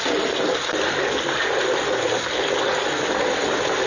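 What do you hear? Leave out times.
Kitchen tap running into a plastic basin while hands swish and rub shredded mushrooms in the water, splashing and pouring over into a steel sink.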